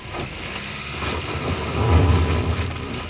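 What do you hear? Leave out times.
Isuzu D-Max's 1.9-litre common-rail diesel engine running at low revs as the pickup crawls over a gravel mound, with tyres crunching on loose gravel.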